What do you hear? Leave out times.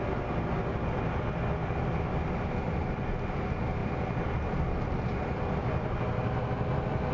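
Inside a LiAZ-5250 intercity bus cruising on a highway.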